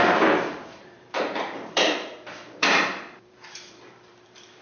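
Sheet-metal replacement quarter panel clanking as it is handled and clamped with locking-plier clamps: four sharp metallic knocks in the first three seconds, each ringing out for about half a second.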